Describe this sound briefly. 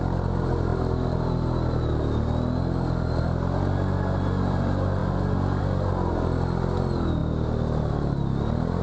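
Arctic Cat ATV engine running under throttle through deep muddy water, its pitch rising and falling as the rider works the throttle.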